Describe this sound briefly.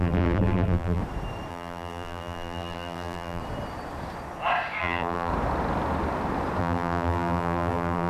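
Passenger train passing along a station platform.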